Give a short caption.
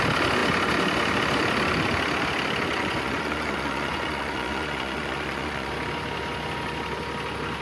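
2007 Peterbilt 357's 15-litre six-cylinder diesel engine idling steadily.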